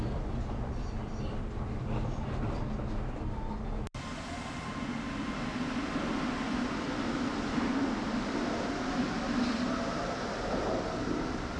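Osaka New Tram, a rubber-tyred automated people mover: a steady low running rumble inside the car. After a sudden cut about four seconds in, the train moves along the platform with a steady whine of its electric motors.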